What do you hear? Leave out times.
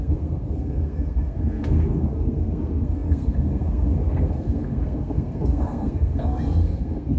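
Passenger train running, heard from inside the carriage.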